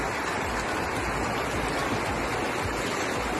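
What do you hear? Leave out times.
Steady rush of surf breaking and washing up the beach.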